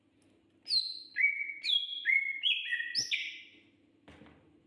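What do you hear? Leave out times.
Greater green leafbird (cucak ijo) singing.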